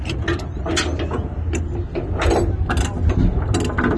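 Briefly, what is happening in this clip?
Ratchet tie-down being cranked to secure a load on a flatbed trailer.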